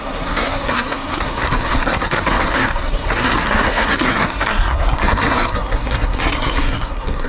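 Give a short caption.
Loaded touring bicycle rolling along a road, with steady tyre noise and a fine crackle, and wind rumbling on the microphone.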